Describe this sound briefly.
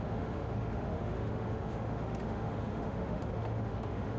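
A JR East Nambu Line electric commuter train running between stations, heard from on board: a steady rumble with a low hum.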